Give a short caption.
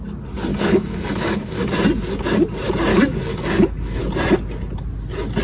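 Wood being cut with a hand saw in uneven back-and-forth strokes.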